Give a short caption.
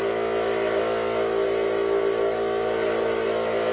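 Benchtop scroll saw running at a steady speed, its blade cutting thin 5 mm plywood as a piece is fed through; an even, unbroken machine drone with a constant pitch.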